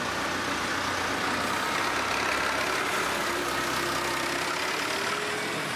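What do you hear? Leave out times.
Diesel farm tractors, vintage and modern, running as they drive past one after another, the engine note changing as each tractor passes.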